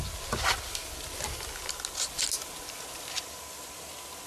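A quiet stretch with a few faint, scattered clicks and rustles, about six in all, over a faint steady high tone.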